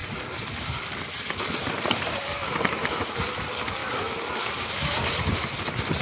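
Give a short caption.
Mountain bike rolling fast down a rocky, leaf-strewn trail: a steady rush of tyres over loose stones and leaves, broken by frequent knocks and rattles as the bike hits rocks.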